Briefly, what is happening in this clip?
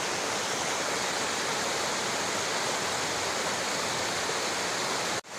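Mountain stream rushing and splashing over a cascade of boulders, a steady continuous water noise.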